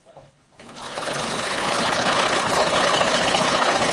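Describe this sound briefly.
Electric sewing machine top-stitching through fabric and vinyl.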